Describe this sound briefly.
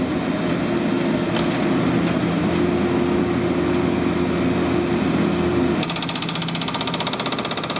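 Hydraulic breaker on a Bobcat MT52 mini track loader hammering and breaking up concrete, over the loader's running engine.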